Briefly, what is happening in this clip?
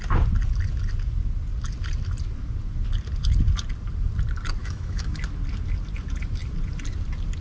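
A raccoon chewing and crunching peanuts close up.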